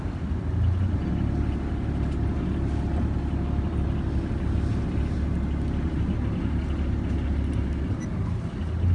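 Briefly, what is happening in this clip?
A canal tour boat's motor runs steadily, a low drone.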